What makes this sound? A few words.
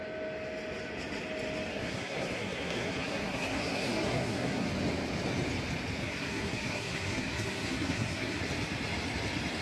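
freight train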